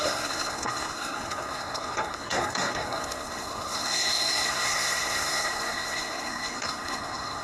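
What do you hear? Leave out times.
Eggs frying in a hot pan on a gas stove.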